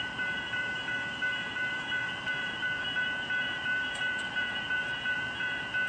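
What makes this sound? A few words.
level crossing bell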